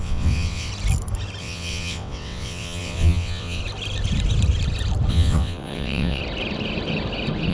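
Shallow water sloshing and trickling, with gusts of wind rumbling on the microphone that swell twice in the middle. Small birds chirp over it.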